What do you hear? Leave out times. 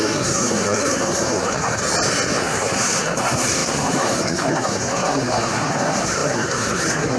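Several off-road motorcycle engines racing on a sand track, their pitch rising and falling as the riders rev through the corners.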